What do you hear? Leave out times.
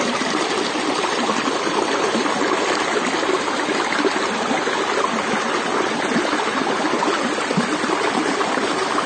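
Small rocky stream running steadily where it spills past a boulder into a pool, a continuous rush and splash of water.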